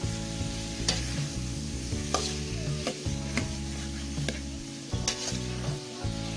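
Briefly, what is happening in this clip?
Sliced bilimbi and ground spice paste sizzling in a hot wok, with a metal spatula stirring and scraping against the pan in repeated sharp clicks.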